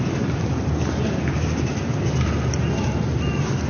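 Footsteps walking on brick paving stones, faint and rhythmic, under a low outdoor background hum.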